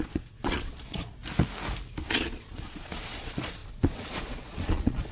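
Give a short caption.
Black plastic bag wrapping crinkling, rustling and tearing as it is pulled off a cardboard box.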